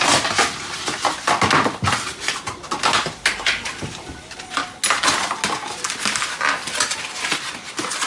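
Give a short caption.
Stunt scooter being assembled by hand: the metal handlebar worked into its clamp with irregular clicks, knocks and scrapes.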